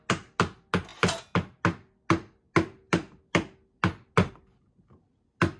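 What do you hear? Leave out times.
Wooden rolling pin beating a peeled burdock root against a wooden cutting board, cracking it open for tataki gobou.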